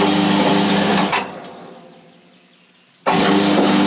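Electric motor of a pellet boiler's feed system running with a steady mains hum and light clicking and rattling. About a second in it stops with a knock and winds down to near silence, then starts again abruptly near the end.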